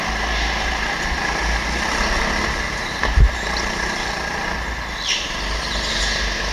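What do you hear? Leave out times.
Rental go-kart running around an indoor track, recorded from a camera on the kart itself, with its motor note rising and falling through the corners over a constant low rumble.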